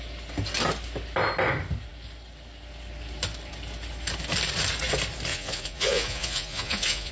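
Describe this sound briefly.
Pots, pans and metal utensils clattering and knocking as a pan is fetched.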